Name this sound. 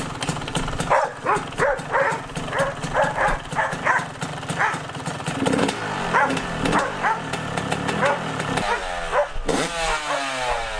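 motorcycle engine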